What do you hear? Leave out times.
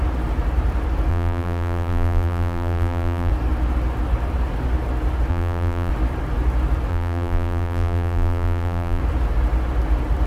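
A steady low rumble with a constant hum and faint steady tones above it, unchanging throughout.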